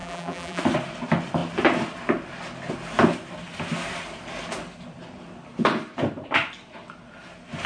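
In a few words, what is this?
paper rustling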